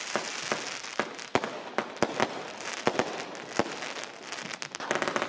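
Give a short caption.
Consumer fireworks cakes firing.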